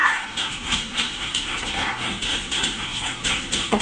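A dog's claws clicking in a quick, uneven patter on a tile floor as it walks round and round, with a short high-pitched squealing cry right at the start and a fainter one about two seconds in.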